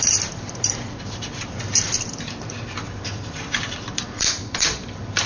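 Hard plastic clicks and rattles as the parts of a large all-plastic Fans Hobby MB-08 Double Evil robot figure are handled and moved, with a short rattle near the start and two sharp clicks about half a second apart a little past four seconds in.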